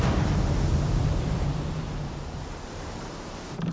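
Steady rushing noise like wind and sea surf, slowly fading, with a low hum under it. Near the end a door latch clicks.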